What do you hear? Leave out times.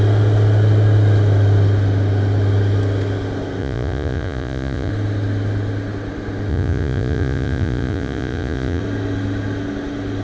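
Log skidder's diesel engine working under load as it drags a log up a skid trail.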